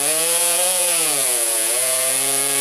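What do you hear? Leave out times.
Two-stroke chainsaw running and being revved up and down over and over, its pitch rising and falling as it cuts walnut wood; in a few stretches a rougher cutting noise covers the engine note.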